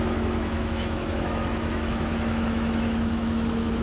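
1991 Chevrolet Corvette's V8 idling steadily with its climate-control system running, an even low hum with a constant tone.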